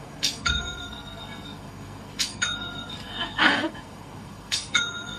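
Smartphone new-order notification dinging three times, about two seconds apart, each a short click followed by a bell-like ring lasting about a second; each ding signals an online order being placed.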